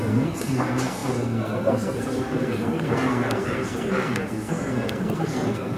Diegem, Machelen, Belgium - at the hotel hall
holiday Inn hotel: wlking around: hall, bar, snooker pool and exit. multlingual environment